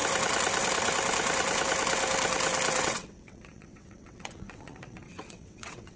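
Brother Pacesetter sewing machine running fast, stitching the closing bartack that finishes a buttonhole, then stopping abruptly about three seconds in. Faint clicks and handling sounds follow as the fabric is moved under the presser foot.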